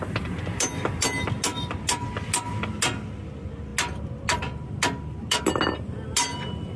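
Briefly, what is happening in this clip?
Steel hand tools clinking and tapping against a heavy truck's front axle parts: sharp metallic taps come scattered.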